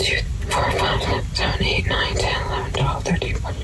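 A woman whispering faintly under her breath as she counts pencils one by one.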